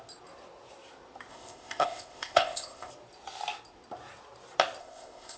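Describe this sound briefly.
Wooden rolling pin rolling out a thin sheet of dough on a wooden board.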